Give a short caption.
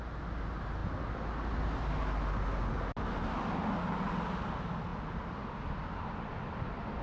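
Road traffic: cars passing on a city street, swelling a couple of times as vehicles go by, under a low rumble of wind buffeting the microphone.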